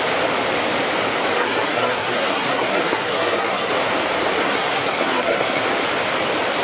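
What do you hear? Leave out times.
Fast-flowing mountain creek rushing steadily, a constant loud rush of water with no let-up.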